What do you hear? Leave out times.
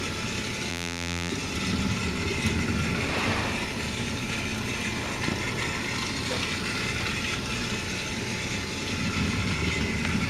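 Battery-powered Trackmaster toy train's small electric motor and gears whirring steadily as it runs along plastic track.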